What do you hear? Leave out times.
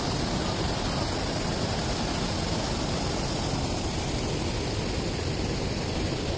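Loud, steady rush of brown floodwater pouring across a flooded road and cascading over its edge.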